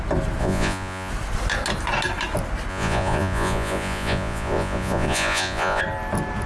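Irregular metal clinks, scrapes and knocks as a screwdriver pries and wiggles a rear brake caliper and its pads off the disc rotor, the pads catching on the worn lip at the rotor's edge. Some knocks ring briefly.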